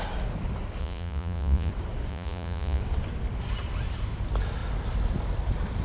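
Wind buffeting the microphone as a steady low rumble, under faint mechanical sounds of a baitcasting reel being worked while a hooked bass is played. A brief high-pitched rattle comes about half a second in.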